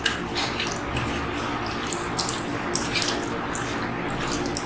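A bare hand mixing raw chicken pieces into a wet coating of gram flour and rice powder: irregular soft squelches and wet smacks, the sharpest about three seconds in.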